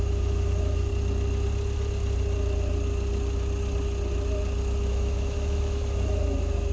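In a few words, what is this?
vehicle engine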